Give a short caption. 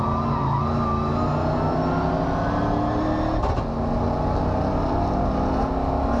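Race car engine heard from inside the caged cockpit at full racing pace. Its pitch climbs and drops again and again as it revs up, shifts and backs off, over steady road and wind noise.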